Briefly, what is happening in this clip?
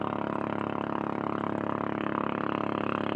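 Steady drone of pumpboat engines (motorized outrigger bancas) running at speed, holding an even pitch.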